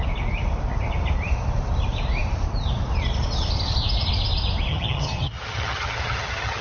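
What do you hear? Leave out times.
River water rushing and splashing through a wooden log-and-lattice weir in a fast stream, a steady even rush.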